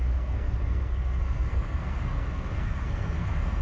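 Steady road and wind noise with a low rumble inside a camper van's cab, driving at motorway speed.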